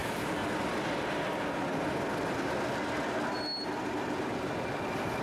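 Class 31 diesel locomotive, its English Electric V12 diesel engine running steadily at idle at close range.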